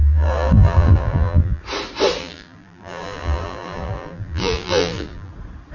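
A woman doing a double-inhale breathing exercise: a long exhale through pursed lips, then two quick sniffing inhales through the nose followed by another long exhale, and two more quick sniffs near the end.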